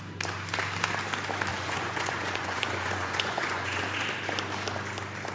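Audience applauding: many hands clapping densely together, thinning out near the end, over a steady low hum.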